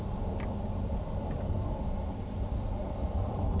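Steady low background rumble, with a few faint clicks.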